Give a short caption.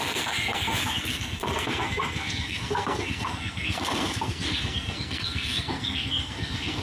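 Water sloshing and splashing as a man wades through a pond pushing a corrugated tin sheet, with a couple of sharper splashes. Chickens cluck and small birds chirp throughout.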